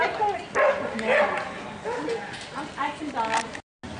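Dogs barking and yipping over people's voices, with the sound cut off abruptly near the end.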